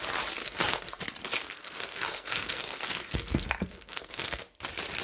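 Clear plastic wrapping crinkling as a three-piece set of craft paper punches is unwrapped by hand, with a few dull thumps about three and a half seconds in.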